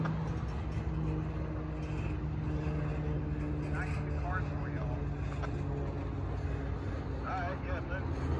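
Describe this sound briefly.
Doublestack intermodal freight cars rolling past on the rails, a steady rumble of wheels and trucks.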